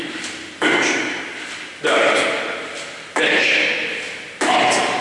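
A person doing jump squats, landing on the gym floor five times at about one landing every second and a quarter. Each landing starts suddenly and rings on in the echo of the large hall.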